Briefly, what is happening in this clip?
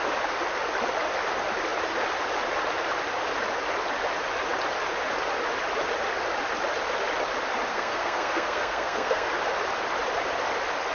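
Creek water flowing in a steady, unbroken rush.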